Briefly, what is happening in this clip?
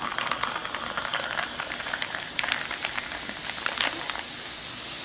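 Canned soda poured into a glass of ice, fizzing hard.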